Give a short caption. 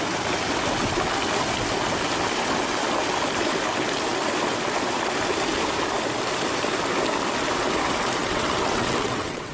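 Heavy flow of water gushing from a submersible pump's discharge pipe into a concrete channel.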